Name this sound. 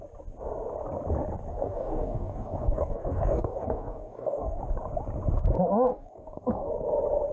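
underwater water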